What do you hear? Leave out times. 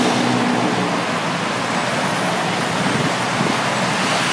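Dense rush-hour city traffic: a steady wash of many engines and tyres on a busy multi-lane road.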